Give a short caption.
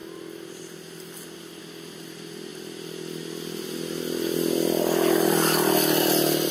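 A motorcycle passing on a nearby road.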